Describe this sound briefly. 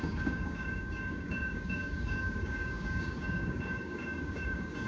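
Freight cars of a manifest train rolling past at close range: a steady low rumble of wheels on rail.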